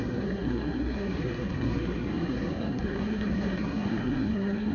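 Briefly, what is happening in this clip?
Kawasaki 650SX two-stroke twin engine in a 550SX stand-up jet ski hull running at steady throttle, with water spray hissing along the hull.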